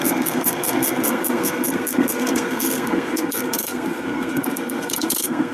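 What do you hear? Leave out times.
Ratchet wrench clicking in short runs as the oil filter housing bolts are tightened down.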